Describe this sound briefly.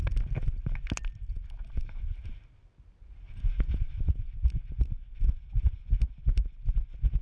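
Back-mounted GoPro harness on a running dog, knocking and rattling in a rapid galloping rhythm with each bounding stride over a low rumble of wind on the microphone.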